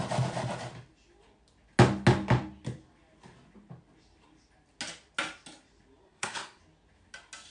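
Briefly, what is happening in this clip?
Onion being grated on a metal box grater: a continuous fast rasping scrape.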